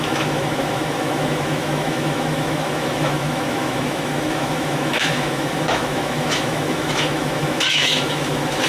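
Steady hum of a commercial wok range's gas burners and kitchen extraction. About halfway through come a few light clicks and knocks, then a brief louder clatter near the end.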